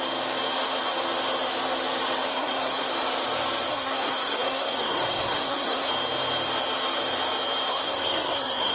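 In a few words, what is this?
CNC router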